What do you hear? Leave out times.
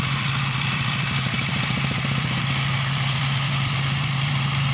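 Diesel engine of rice-harvesting machinery running steadily: a constant low hum with a busy mechanical clatter above it.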